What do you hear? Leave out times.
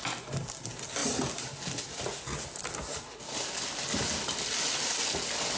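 Paper and plastic packaging crinkling and rustling as a mailed package is opened by hand, with scattered taps and clicks.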